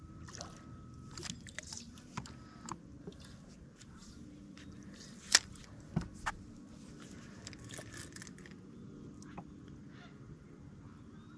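Low steady hum of a bass boat's bow trolling motor, with scattered light clicks and knocks from rod and reel handling; the two sharpest clicks come about five and six seconds in.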